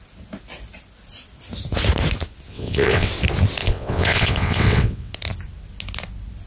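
Cat clawing and rubbing against a corrugated cardboard scratcher: scratchy, rasping cardboard rustles with sharp clicks, loudest in bursts from about two to five seconds in.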